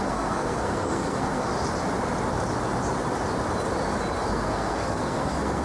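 Steady outdoor background noise with a few faint, high small-bird chirps scattered through it.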